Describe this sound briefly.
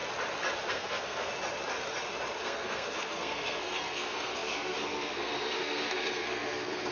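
O-gauge three-rail model trains running, with wheels clattering over the track joints and sound-system running effects.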